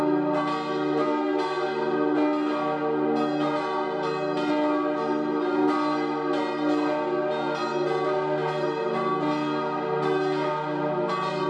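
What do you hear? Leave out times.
Swinging church bells cast in 1888 by Rüetschi of Aarau, tuned E-flat, G, B-flat and E-flat, ringing in a continuous peal. Their strikes overlap over a steady low hum.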